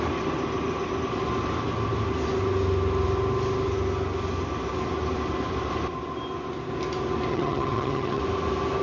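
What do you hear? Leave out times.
Steady roar of gas wok burners with food frying in oil in the woks, and a few clinks of metal ladles.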